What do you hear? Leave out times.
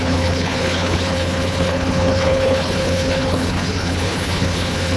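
Diesel engines of hydraulic crawler excavators running steadily.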